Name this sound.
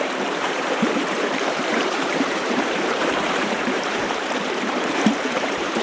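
stream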